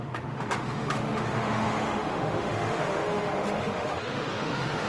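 Freightliner Cascadia semi-truck with a loaded flatbed trailer passing close by: diesel engine hum and tyre rumble, building over the first couple of seconds as it draws near and then holding steady.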